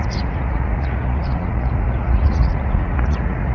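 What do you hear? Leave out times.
Birds chirping in many short, quick calls over a steady rumble of wind on the microphone.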